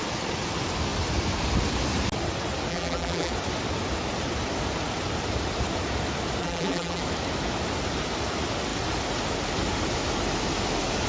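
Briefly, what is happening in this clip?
Steady rush of floodwater flowing across a submerged road and spilling over its edge, mixed with falling rain.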